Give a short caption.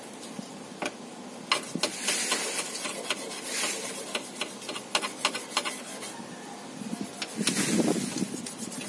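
Scratchy hand scrubbing and rubbing on a car door's parts.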